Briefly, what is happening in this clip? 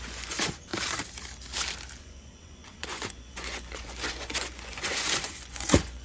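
Plastic mesh and poly bags of seed potatoes and onion sets, with paper seed packets, crinkling as they are handled and shuffled in a cardboard box. A few sharp knocks stand out.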